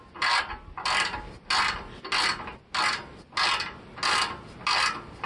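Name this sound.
ratchet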